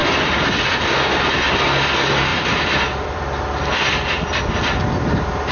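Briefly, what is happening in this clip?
The wheels of Gresley N2 0-6-2 tank locomotive 1744 roll slowly off a low-loader trailer's steel ramp rails with clanks and creaks, over a steady low drone.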